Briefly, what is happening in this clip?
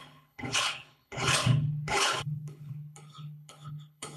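Steel hand file rasping across the steel head of a sledgehammer clamped in a bench vise, smoothing the surface.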